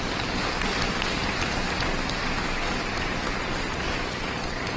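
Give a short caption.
Steady, even hiss-like noise with a few faint ticks, like rain or a distant crowd, holding at one level throughout.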